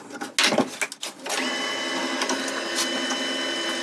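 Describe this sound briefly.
Clicks, knocks and handling as a resin-and-wood duck call blank is fitted and tightened in a wood lathe's chuck.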